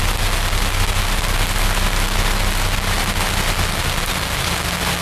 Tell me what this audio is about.
Soundscapes > Nature
24h ambiance pt-08 - 2025 04 16 12h00 - 15H00 Gergueil Greenhouse
Subject : One part out of ten of a 24h MS recording of Gergueil country side. Recorded inside a Greenhouse. Date YMD : Project starting at 20h20 on the 2025 04 15, finishing at 20h37 on the 2025 04 16. Location : Gergueil 21410, Côte-d'Or, Bourgogne-Franche-Comté. Hardware : Zoom H2n MS, Smallrig Magic-arm. At about 1m60 high. Weather : Rainy, mostly all night and day long. Processing : Trimmed added 5.1db in audacity, decoded MS by duplicating side channel and inverting the phase on right side. (No volume adjustment other than the global 5.1db).
2025, 21410, April, Bourgogne-Franche-Comte, Cote-dor, country-side, early-afternoon, field-recording, France, Gergueil, green-house, H2N, mid-day, Mid-side, MS, plastic, rain, raining, rain-shower, Rural, shower, spring, weather, windless, Zoom-H2N